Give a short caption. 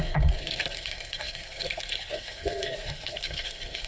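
Underwater sound picked up by a GoPro in its waterproof housing: a steady crackling hiss of the sea.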